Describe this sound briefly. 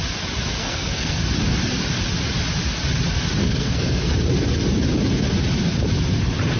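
Torrential rain pouring down in strong wind.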